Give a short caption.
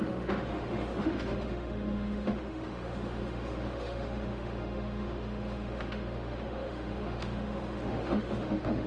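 John Deere 120 excavator running and travelling on its tracks.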